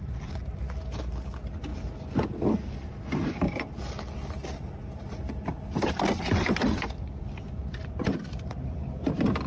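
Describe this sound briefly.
Handling noise from a hard plastic inspection-camera case and its coiled cable: scattered clicks, knocks and rattles as it is opened and the cable lifted out, over a steady low rumble.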